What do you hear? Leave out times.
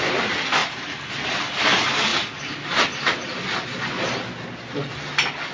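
Crumpled newspaper packing being pulled off by hand and tossed aside: an irregular crinkling rustle of paper with short sharp crackles.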